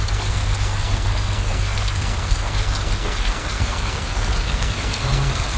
Gradierwerk, Bad Orb, Deutschland - Walk through the Gradierwerk
The Gradierwerk is a location for tourists, where they could see how until the 19th century water was treated to gain salt out of it. The water is rinsing down bushwoods in the Gradierwerk, the amount of water changes, as you can hear during the walk.